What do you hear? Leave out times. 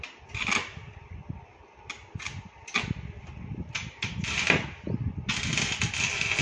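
Stick arc welding on a steel gate grid: the electrode arc strikes in short crackling bursts for tack welds.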